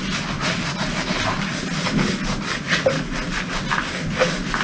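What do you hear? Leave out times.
A soapy sponge scrubbing a glass: faint, repeated short rubbing strokes over a low steady hum.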